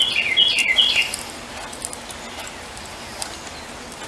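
A bird calling outside: a quick run of about four short, falling chirps in the first second or so, then it stops.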